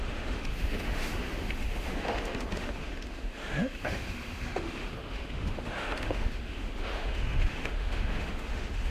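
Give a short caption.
Specialized Stumpjumper mountain bike riding fast down a dirt trail: wind rumbling over the camera microphone, tyres rolling over dirt and leaf litter, and scattered knocks and rattles from the bike over bumps.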